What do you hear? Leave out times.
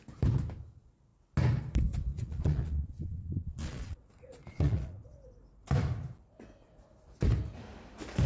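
Football being kicked hard again and again.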